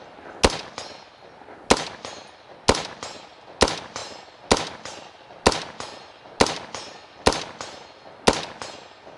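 Semi-automatic 7.62x39 AR-15 rifle firing about nine single shots, roughly one a second, each a sharp crack with a short ringing tail, then a few quieter metallic clicks near the end. The rifle cycles every round from an old slab-side AK magazine without a stoppage, which the shooter calls good function.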